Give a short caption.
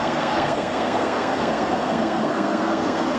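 A single locomotive running through a station, its rumble building as it draws near and staying loud as it passes the platform.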